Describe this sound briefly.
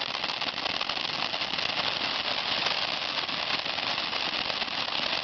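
Fireworks whistling.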